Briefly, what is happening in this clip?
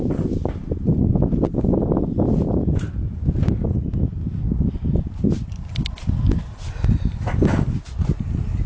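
Irregular knocks, thumps and rustling of items being moved about inside a corrugated-metal storage unit, over a steady low rumble.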